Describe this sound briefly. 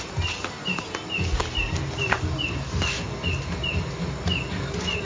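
A small creature chirping in a steady rhythm.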